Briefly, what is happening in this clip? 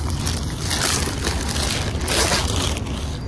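Rustling and scraping handling noise as a hand-held phone rubs against clothing, over a steady low hum.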